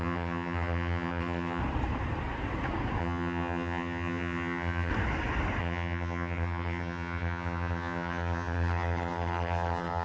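Steady low outdoor rumble of city background noise, with faint voice-like sounds now and then.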